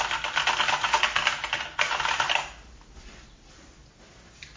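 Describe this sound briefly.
Typing on a Keychron K1 wireless mechanical keyboard with low-profile Gateron switches.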